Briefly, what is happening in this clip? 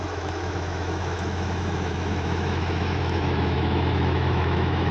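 Sonalika DI-50 RX Supreme tractor's diesel engine running steadily while the tractor pulls a rotary tiller through the soil.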